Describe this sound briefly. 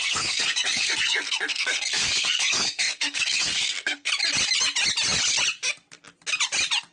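Two monk parakeets screeching and chattering in rapid, harsh strings, furious at a toy rubber chicken held up to them.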